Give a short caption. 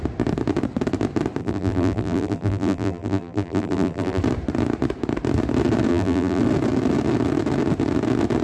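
Aerial fireworks closing barrage.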